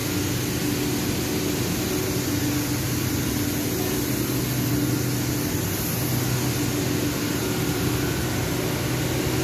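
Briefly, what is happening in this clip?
Rotary screw air compressor and its electric drive motor running.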